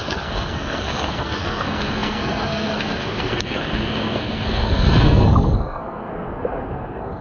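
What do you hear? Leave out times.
Ocean water sloshing and lapping around a surfboard, with wind buffeting the helmet-mounted action camera's microphone.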